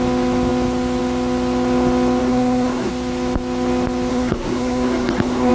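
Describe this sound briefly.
Steady electrical hum from a cut-out microphone: a low buzz with a stack of overtones in place of the room sound.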